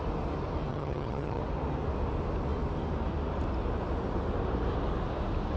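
Steady, even rush of river water pouring through and below a sluice gate weir.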